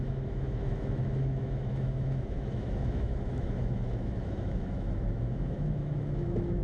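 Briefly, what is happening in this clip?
Car engine heard from inside the cabin, humming at a steady note.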